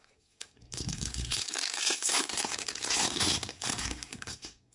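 Shiny plastic wrapper of a Panini Prizm trading-card pack being torn open and crinkled by hand. It starts about a second in as a dense crackle and stops shortly before the end.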